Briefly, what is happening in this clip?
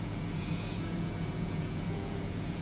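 Steady low machine hum.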